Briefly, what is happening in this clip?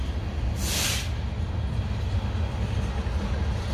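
Freight train's tank cars and coil cars rolling past on the main track: a steady low rumble, broken by a few brief sharp noises from the cars.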